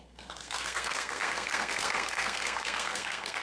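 Audience applauding, building up about a second in and tapering off near the end.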